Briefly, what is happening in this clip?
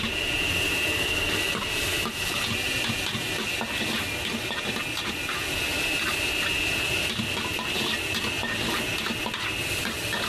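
Minced meat sizzling in a large black wok while a long-handled metal spatula scrapes and taps against the pan again and again, stir-frying it.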